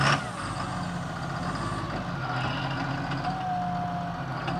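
John Deere log skidder's diesel engine running steadily while the machine rolls. A short loud rush comes at the very start. A thin squeal rises from the front wheel about three and a half seconds in and again near the end, which the crew takes for a failing wheel bearing at the end of the front axle.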